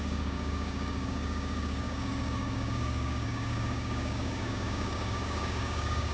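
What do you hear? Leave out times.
1986 Honda VFR700 Interceptor's gear-driven-cam V4 engine idling steadily.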